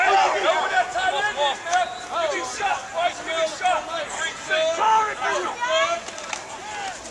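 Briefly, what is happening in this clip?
Shouting from several voices on a football field.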